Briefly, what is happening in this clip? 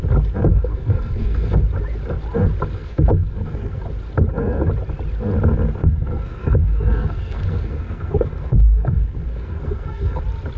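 Double-bladed kayak paddle dipping and splashing stroke after stroke, with water rushing along a sit-on-top kayak's hull. Wind buffets the microphone throughout, adding a low rumble under the splashes.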